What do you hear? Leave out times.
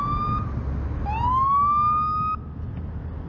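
Police siren sounded in short rising chirps, about a dozen in irregular groups, a few of them drawn out longer, over steady road and wind noise.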